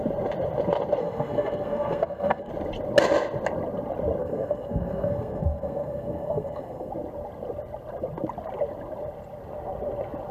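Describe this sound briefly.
Underwater swimming-pool ambience as heard by a submerged camera: a steady murky water noise with a constant hum and gurgling.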